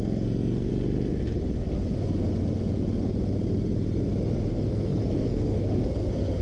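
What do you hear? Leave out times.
Harley-Davidson Street Glide's V-twin engine running under way, heard close to the engine.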